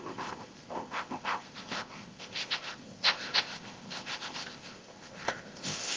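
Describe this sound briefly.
Chef's knife slicing a whole eggplant lengthwise into thin strips on a wooden cutting board: runs of short, soft scratching strokes as the blade saws through the flesh.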